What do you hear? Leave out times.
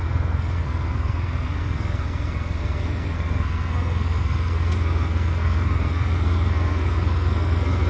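DAF CF75.310 truck's 9.2-litre six-cylinder diesel idling steadily with a low hum.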